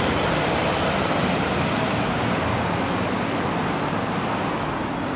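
Steady rushing street noise with a low rumble, like distant traffic and wind on a phone microphone, easing slightly toward the end.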